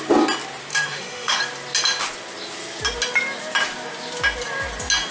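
Chopped garlic sizzling in hot cooking oil in an aluminium wok, the first step of sautéing. Short scraping strokes come about twice a second as it is tipped in and stirred.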